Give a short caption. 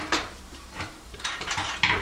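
Irregular metallic clinks and clanks of hand tools and bolts on steel as a replacement rear differential is bolted in under a car on a lift.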